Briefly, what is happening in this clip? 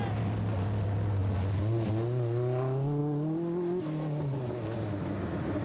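Group B rally car engine revving hard on a gravel stage.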